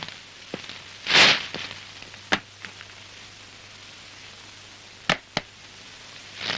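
A shopping bag is set down on a plastic chair with a brief, loud rustle, followed by a few light clicks and knocks as shoes are taken off on a tiled floor. Under it all runs a steady hiss and a low hum.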